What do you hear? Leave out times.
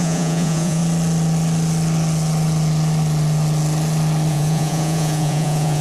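John Deere farm tractor engine pulling a tractor-pull sled at full throttle.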